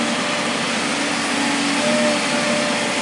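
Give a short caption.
Volvo excavator's diesel engine running steadily, its hum stepping up and down in pitch as the hydraulics work the boom and bucket.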